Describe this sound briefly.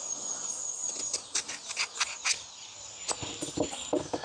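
Kitchen knife cutting raw breadfruit into chips on a tabletop.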